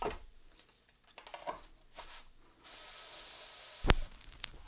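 Soft rubbing and light clicks of a vinyl LP being handled and set on a turntable platter, then a faint hiss. About four seconds in comes a sudden loud thump as the stylus drops and the record starts playing.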